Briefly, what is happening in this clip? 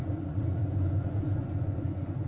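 Duewag M6D articulated tram no. 291 running along the line, heard from on board.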